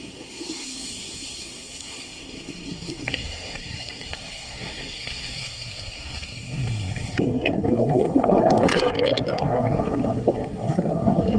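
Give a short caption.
Scuba regulator breathing heard underwater: a thin hiss of inhaling.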